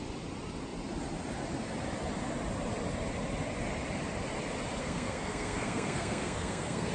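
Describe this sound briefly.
Ocean surf breaking and washing up onto a sandy beach.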